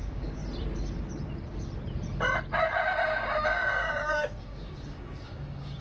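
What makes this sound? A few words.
rooster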